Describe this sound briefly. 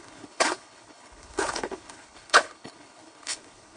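Bamboo knocking and clattering in sharp, irregular knocks as poles are handled and dropped.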